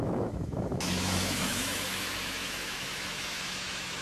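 Wind buffeting the microphone, then after about a second an abrupt change to a steady outdoor hiss with a low car engine hum that fades away.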